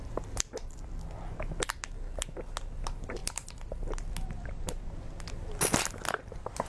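Close-miked sucking of a drink from the mouth of a soft, thin plastic tube, the flattened plastic crinkling and crackling with many sharp clicks; the loudest stretch comes about halfway through.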